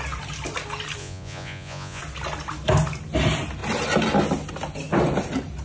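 Water sloshing and splashing in a plastic baby tub as baby monkeys are bathed, with one sharp knock about halfway through and busier splashing after it.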